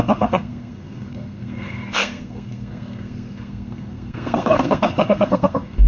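Prairie dog pup chattering: two runs of quick pitched chirps, about ten a second, with a short breathy sound between them and a soft low bump near the end. The owner reads this call as a contented greeting, a request to be picked up and held.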